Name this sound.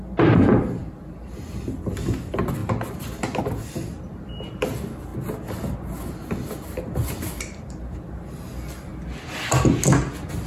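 router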